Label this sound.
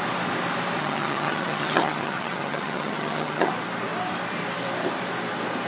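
knife chopping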